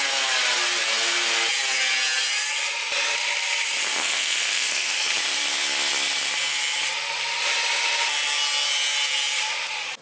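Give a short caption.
Milwaukee angle grinder with a cut-off disc cutting through a metal rod: a loud, steady hiss of disc on metal over a motor whine that wavers in pitch under load.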